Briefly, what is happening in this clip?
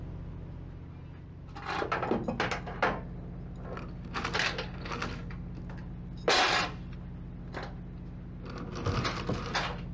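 Steel tie-down chains clanking and rattling against the flatbed deck and the reels as the cable reels are chained down.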